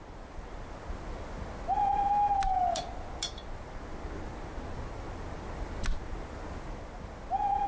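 An owl hooting: one long, slightly falling hoot about two seconds in and another starting near the end. A few sharp clicks come in between, over a steady hiss of night ambience.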